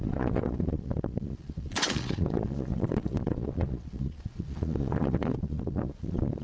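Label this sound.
rifle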